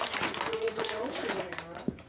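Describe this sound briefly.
Plastic toy packaging crinkling and rustling close to the microphone, with sharp crackles and clicks, as an action figure is worked out of it.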